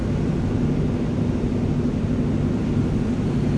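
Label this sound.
ship engine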